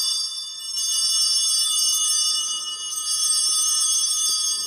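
Altar bells rung in three peals, the second about half a second in and the third about two and a half seconds in, with clear high ringing tones that die away near the end: the bells rung at the elevation of the host during the consecration at Mass.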